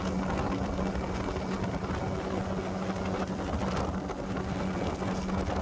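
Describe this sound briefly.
Aircraft engine drone in flight: a steady loud hum with a constant rushing noise over it.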